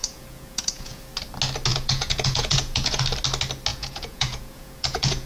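Computer keyboard typing a login password: a quick run of keystrokes, a pause, then a few more keys and one sharper click near the end.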